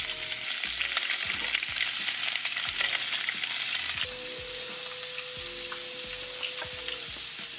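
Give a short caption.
Sheepshead fillets frying in hot olive oil and butter in a nonstick pan.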